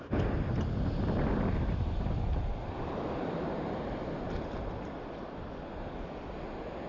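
Surf washing on the beach with wind buffeting the microphone: a steady rushing noise, heaviest in the low end.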